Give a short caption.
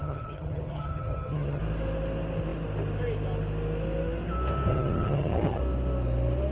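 A heavy vehicle's engine running, with its reversing alarm beeping in steady pulses.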